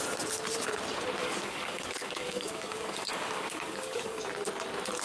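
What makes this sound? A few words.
rain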